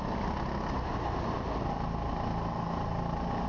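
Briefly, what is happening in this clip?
A 6.5 hp rental kart's engine running at race pace, heard onboard, its pitch rising and falling with the throttle.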